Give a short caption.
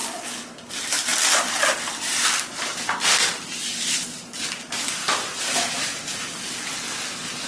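A kitchen knife chopping leaf mustard greens on a wooden cutting board.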